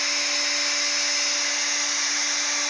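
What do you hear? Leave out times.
CNC router spindle, a clamped wood router, running at steady high speed with a small ball-nose bit carving wood on the finishing pass: a loud, unchanging whine over a hiss of cutting.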